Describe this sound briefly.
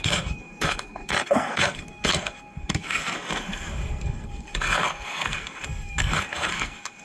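Long-handled digging tool scraping and striking into hard, stony red soil, digging out a metal-detector target.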